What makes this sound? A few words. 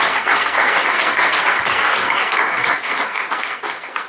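applause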